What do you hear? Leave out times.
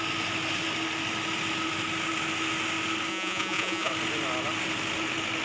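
A tubewell pump running with a steady machine hum, while water gushes from its outlet pipe into a concrete tank and rushes down the irrigation channels.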